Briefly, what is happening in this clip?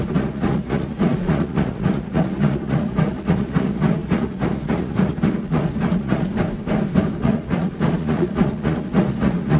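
Sierra Railway No. 3, a 4-6-0 ten-wheeler steam locomotive, working hard upgrade as she gets back up to speed: a steady, rapid run of exhaust beats from the stack ("stack talk"), heard from inside the cab along with the locomotive's steam and running gear.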